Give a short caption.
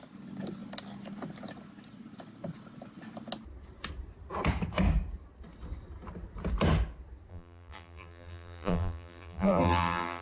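Screwdriver working at the release clips of a Toyota Supra's steering-wheel airbag: faint scraping and handling for most of the time.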